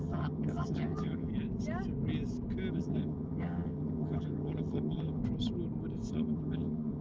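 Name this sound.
car interior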